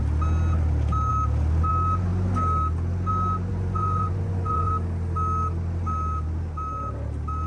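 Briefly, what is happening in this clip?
Datsun forklift's engine running, revs rising and falling as it works.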